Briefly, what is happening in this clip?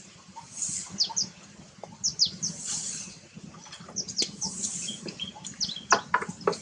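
Small birds chirping: many short, high chirps, scattered and overlapping, fairly faint.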